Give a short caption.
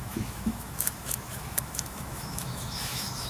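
Lop rabbits chewing dandelion stems and flowers: faint, irregular crisp crunching clicks over a low background rumble.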